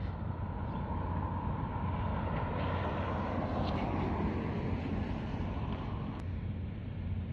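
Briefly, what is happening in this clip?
Steady low drone of ship engines, with wind rushing on the microphone.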